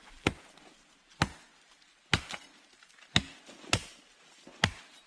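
Six sharp chopping strikes about a second apart, a tool cutting into roots and earth to open up an agouti's burrow.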